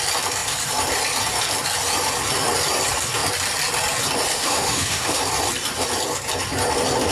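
Hand-cranked manual grain mill grinding coffee beans: a steady, dense crunching and crackling as the beans are cracked and crushed.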